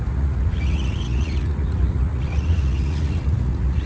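Insects chirping in short, intermittent bursts over a low steady rumble.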